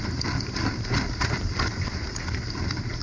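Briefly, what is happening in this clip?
Whirlpool dishwasher's wash cycle heard from inside the tub.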